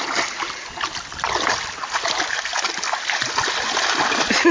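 Labrador puppy splashing lightly as it wades and paddles through shallow lake water. Right at the end, a quick run of high, repeated voice sounds begins.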